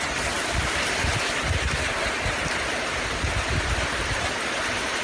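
Steady rushing noise with irregular low buffeting, typical of wind blowing across the microphone.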